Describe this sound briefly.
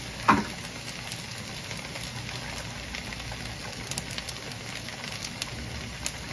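Eggs and kimchi fried rice sizzling and crackling in a hot frying pan: a steady hiss speckled with small pops.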